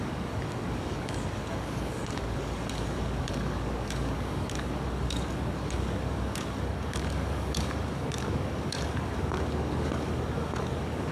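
Measured footsteps of a soldier's hard-soled dress shoes clicking on stone paving, an even march of sharp clicks a little more than one a second, starting about a second in, over a low steady outdoor hum.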